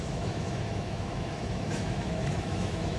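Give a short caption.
Empty bogie timber wagons of a freight train rolling past, a steady low rumble of wheels on rail.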